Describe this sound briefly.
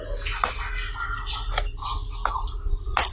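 Bubbles of a silicone pop-it fidget toy being pressed in by a finger, giving a series of sharp pops at an uneven pace.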